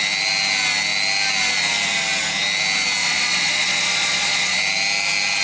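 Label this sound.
rotary tool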